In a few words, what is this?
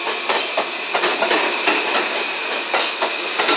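subway train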